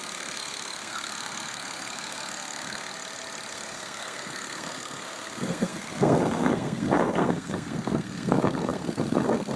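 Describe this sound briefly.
BMW 325 straight-six engine fitted with an LPG autogas conversion, idling steadily.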